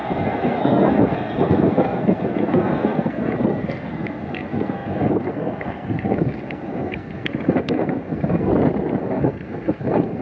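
Wind buffeting the microphone over the rumble of an Embraer ERJ-145-family regional jet's turbofans as it touches down and rolls out. A faint high engine whine fades over the first half.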